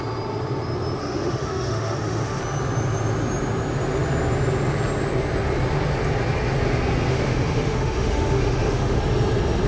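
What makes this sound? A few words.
turboprop engine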